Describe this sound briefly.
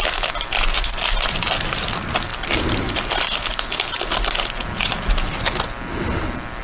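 A trading card pack's plastic wrapper crinkling and tearing as it is opened by hand, with quick crackles and clicks.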